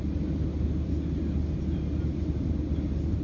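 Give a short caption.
Steady low rumble inside the cabin of a Boeing 737-700 climbing after takeoff, from its CFM56-7B turbofan engines and the airflow.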